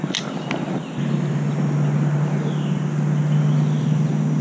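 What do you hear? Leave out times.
Squirrel moving through the dry leaf litter: faint crackles.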